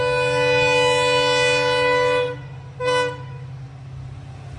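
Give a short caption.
WDP4D diesel-electric locomotive sounding its horn as it approaches: a long blast, two short toots, a long blast, a short toot and a final long blast.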